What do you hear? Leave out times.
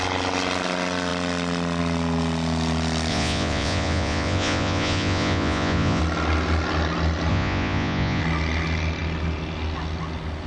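Single-engine light propeller airplane taking off and climbing at full power.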